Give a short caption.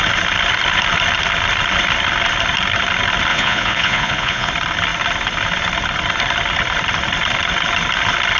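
Motorised clamp-brick toy trains running on plastic track: a continuous whir and rattle of motors and plastic wheels.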